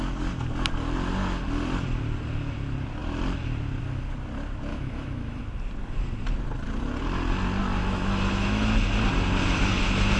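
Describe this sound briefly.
Honda 420 ATV's single-cylinder four-stroke engine running under way.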